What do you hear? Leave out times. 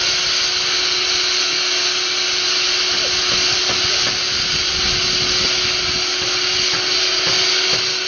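Shop vac running steadily, a constant airy hiss with a steady hum, pulling bees through a flexible hose into a 5-gallon water-bottle trap with a burlap filter.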